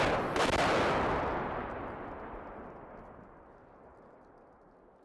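An explosion: two sharp blasts about half a second apart, followed by a long rolling rumble that fades away over about four seconds.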